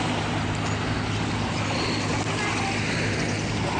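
Small waves lapping on a sandy shore, an even wash of surf noise with a steady low hum underneath.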